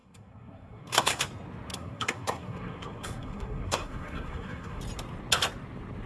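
A short silence, then a low rumbling hiss fades in with sharp clicks and taps scattered through it, about seven in all.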